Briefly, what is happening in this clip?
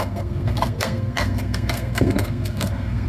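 Plastic cling film crackling in irregular sharp clicks as it is smoothed and pressed down over a silicone ice cube tray.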